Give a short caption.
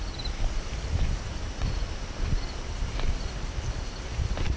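Footsteps on wooden deck boards and boardwalk: a person walking, each step a dull thud.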